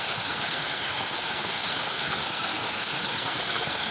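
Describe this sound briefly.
Steady rushing and splashing of a water jet from a pipe striking the spinning cups of a bicycle-wheel Pelton-style water wheel and pouring onto rocks, with a faint steady hum beneath.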